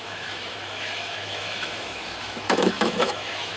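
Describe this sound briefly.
Light handling clicks.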